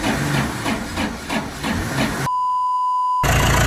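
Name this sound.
backhoe engine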